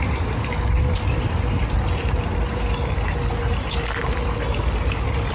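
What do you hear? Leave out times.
Garden ambience of a fountain's water trickling, under a low rumble of wind on the microphone.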